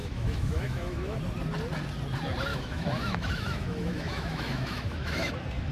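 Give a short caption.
Axial SCX6 1/6-scale electric rock crawler working its way up a boulder pile, its motor and geared drivetrain whining and rising and falling with the throttle, over a steady low rumble and background voices.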